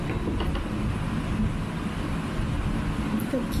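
A steady low rumble in the background, with a few faint knife taps on a wooden chopping board as green capsicum is cut.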